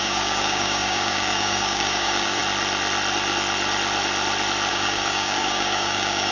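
Ryobi 18 V cordless tyre inflator's compressor running steadily as it tops up a car tyre through its high-pressure hose, then cutting off abruptly at the end as it reaches the preset pressure and shuts itself off.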